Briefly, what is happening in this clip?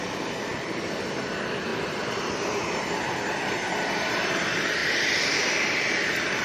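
Jet aircraft noise: a steady high whine over a rushing roar.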